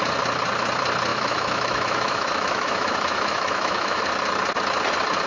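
Fire truck engine idling steadily, with a couple of faint clicks near the end.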